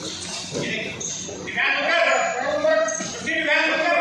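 People's voices talking and calling out, with no words made out; they grow louder about halfway through.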